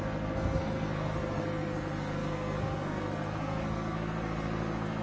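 Kubota DC-105X combine harvester's diesel engine running steadily under load as the machine cuts and threshes rice, with a steady whine from its machinery.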